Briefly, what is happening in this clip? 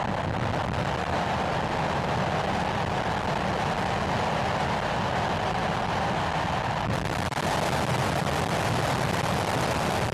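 Soyuz-2.1a rocket's kerosene-oxygen engines at liftoff and climb-out: a loud, continuous rush of exhaust noise.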